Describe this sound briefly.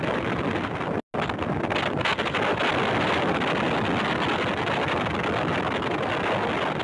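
Typhoon-force wind buffeting the phone's microphone in a loud, continuous rush, over the sound of rough surf.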